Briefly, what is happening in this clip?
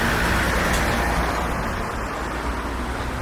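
City street ambience: steady traffic noise from passing vehicles, with low rumble from wind on the microphone.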